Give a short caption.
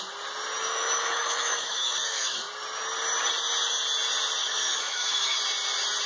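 Corded angle grinder cutting into a small steel tank.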